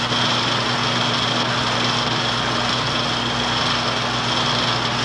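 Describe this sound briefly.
A film projector running steadily: a constant motor hum with the whir of the film mechanism.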